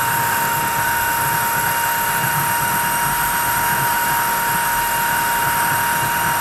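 Paladone USB desktop vacuum cleaner in handheld mode, its small, weak motor running steadily as it sucks up tea leaves. It makes a constant single-pitched whine over an even rush of air.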